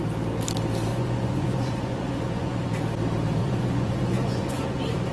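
A steady low mechanical hum with a faint constant tone, with a few light clicks from handling things at the table.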